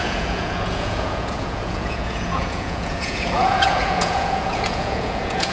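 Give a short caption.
Badminton hall ambience: scattered sharp racket-on-shuttlecock hits from rallies on surrounding courts over a steady low hum, with players' voices and calls echoing in the large hall.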